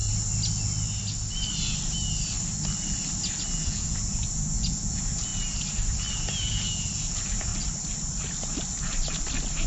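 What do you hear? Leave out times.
Steady high-pitched buzzing of insects.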